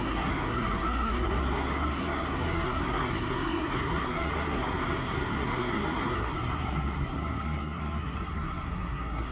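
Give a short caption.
Motor vehicle engine and traffic noise.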